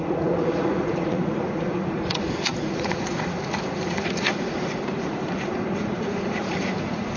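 Electric trolling motor running with a steady hum as the boat creeps forward. A single sharp click sounds about two and a half seconds in.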